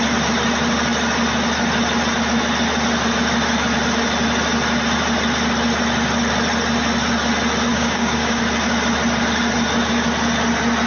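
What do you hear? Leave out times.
Perkins 2306 turbocharged six-cylinder diesel generator engine running steadily: a loud, even drone with a constant hum.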